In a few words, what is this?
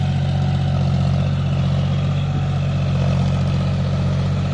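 tractor engine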